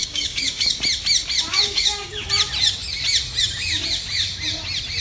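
Small birds chirping: a fast, continuous string of quick rising-and-falling chirps, about four a second.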